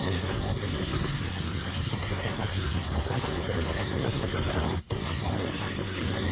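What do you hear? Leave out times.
Express passenger boat running fast on the river: a dense rushing rumble of engine, hull spray and wind on the microphone.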